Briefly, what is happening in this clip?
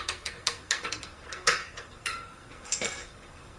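Metal parts of a Crest ceiling fan clinking and knocking as they are handled by hand: an irregular scatter of sharp clicks and clanks.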